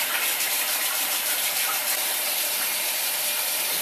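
Running water pouring steadily, with light splashing in the first couple of seconds.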